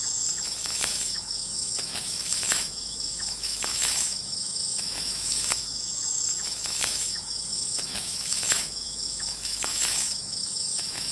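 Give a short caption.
Steady high chirring of crickets, a fast continuous trill.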